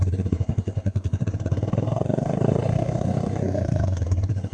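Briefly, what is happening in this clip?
Suzuki GS150's single-cylinder four-stroke engine running through an aftermarket chopper-style silencer that has been cut down and refitted, revved several times between idles.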